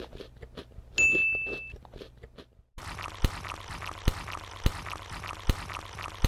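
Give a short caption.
Close-up crunchy chewing of cooked vegetables, many quick irregular crunches.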